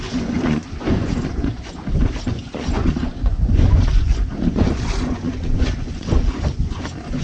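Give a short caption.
Wind buffeting a GoPro's microphone aboard a small fishing boat, an uneven low rumble with a few stronger gusts. A faint steady hum runs underneath.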